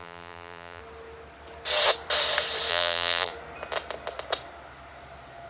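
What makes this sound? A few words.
scanner radio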